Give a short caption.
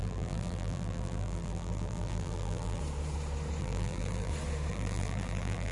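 Excavator diesel engine idling, a steady low hum at a constant speed.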